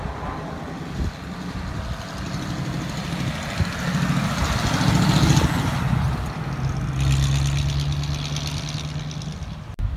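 1934 Ford coupe's engine as the car drives by: the engine note builds as it approaches, is loudest as it passes about five seconds in, then runs steadily as the car pulls away.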